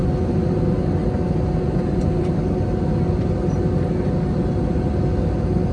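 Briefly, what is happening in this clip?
Steady in-flight cabin noise of an Airbus A320 heard from a window seat over the wing: engine and airflow drone with a deep hum at cruise.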